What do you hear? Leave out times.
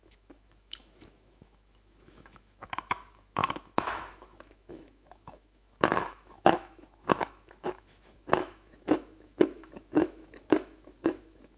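A lump of white chalk being chewed.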